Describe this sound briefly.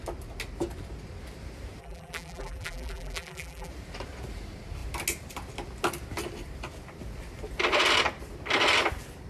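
Handling noises from working sash cord and window parts: scattered light clicks and taps.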